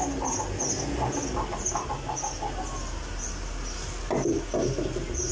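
A steady series of short, high animal chirps, about two a second, over soft rustling of cloth on a table; a single thump about three-quarters of the way through is the loudest sound.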